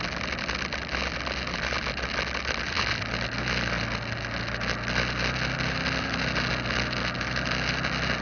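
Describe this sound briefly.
Vehicle engine running while driving.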